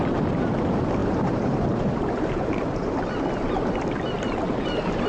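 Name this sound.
ocean waves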